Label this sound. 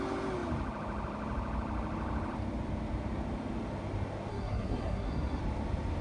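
police siren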